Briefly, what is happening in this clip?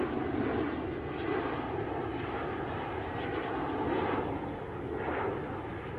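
Boeing 717 jet with two rear-mounted Rolls-Royce BR715 turbofans taxiing past.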